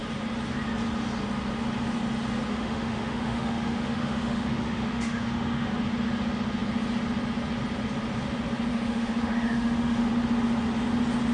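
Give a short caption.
Steady low hum over a continuous background rumble.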